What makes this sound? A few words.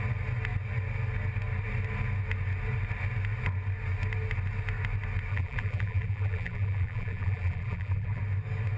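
engine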